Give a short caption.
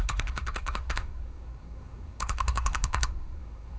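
Fast typing on a low-profile mechanical keyboard built into a laptop.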